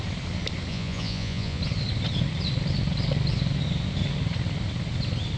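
Outdoor forest ambience: a steady low rumble with a run of short high chirps through the middle, and a single sharp click about half a second in.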